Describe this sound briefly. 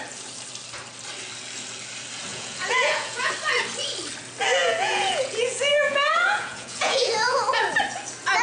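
Kitchen faucet running into a sink of dishes, a steady splashing, under children's high-pitched wordless voices and shouts that come and go.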